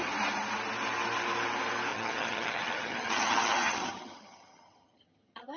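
Countertop electric blender running, mixing a pale liquid of sugar, melted margarine, salt and milk. It runs steadily, gets louder about three seconds in, then is switched off about four seconds in and winds down over about a second.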